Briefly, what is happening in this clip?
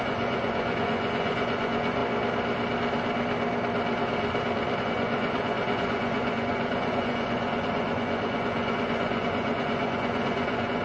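Technicolor 810 8mm film-loop projector running, a steady mechanical hum and whirr of its motor and film transport holding at an even level with several constant tones.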